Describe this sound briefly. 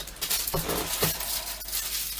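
Hands handling a freshly assembled plastic floor fan: irregular rustling with many small clicks and knocks, over a steady low hum.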